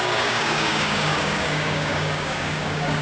大仁街, Tamsui District - Traditional festival parade
Traditional festival parade
Zoom H2n MS+XY